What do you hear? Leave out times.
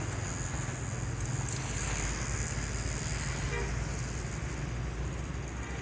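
Steady road traffic.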